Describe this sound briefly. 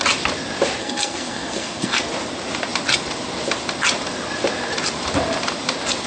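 Soba dough being kneaded by gloved hands in a lacquered wooden kneading bowl.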